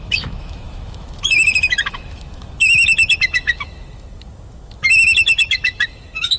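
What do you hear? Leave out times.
Bald eagle calling.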